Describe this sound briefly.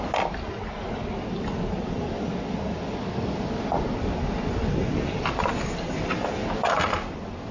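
Hands handling seasoned whole fish in an aluminium bowl: a few scattered knocks and squelches as the fish are moved against the metal, over a steady low rumble.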